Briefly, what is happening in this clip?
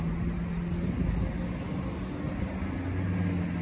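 Steady road traffic, cars passing on a busy road.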